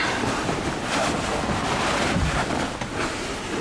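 Bedcovers rustling as someone shifts under a duvet, in uneven surges, loudest a little over a second in.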